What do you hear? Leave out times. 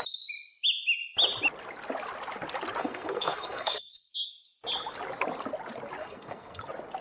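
A steady wash of water sound, with a small bird calling several times in short bursts of quick, high chirps. The sound cuts out abruptly a few times.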